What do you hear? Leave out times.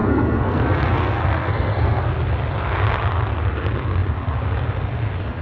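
Polish Air Force F-16 fighter jets' afterburning Pratt & Whitney F100 turbofans on the takeoff roll at full power.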